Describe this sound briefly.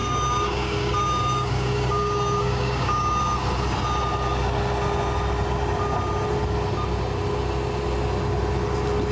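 Bobcat skid steer's diesel engine running steadily while its hydraulic hopper broom sweeps loose asphalt millings.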